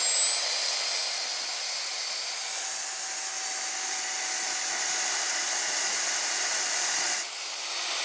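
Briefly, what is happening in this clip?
KingTech K-80 model jet turbine running.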